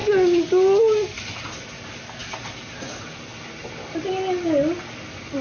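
A high voice for about the first second and again briefly a little past four seconds in, with a quieter stretch of noise between.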